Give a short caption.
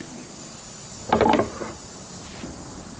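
Scattered small clicks, taps and scrapes of a punch and fingers working a new rubber boot onto a motorcycle's front brake lever, over a steady high hiss.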